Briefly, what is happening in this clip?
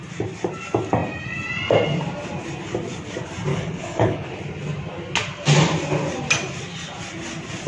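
Wooden rolling pin rolling out bread dough on a hard counter, with scattered light knocks and taps as the pin and hands touch the counter.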